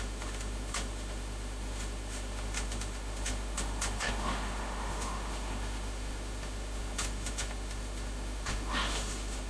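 Scattered small plastic clicks and taps as fingers work a flat ribbon cable loose from its connector on a circuit board, the sharpest click about three and a half seconds in, followed by a brief soft rustle. A faint steady low hum runs underneath.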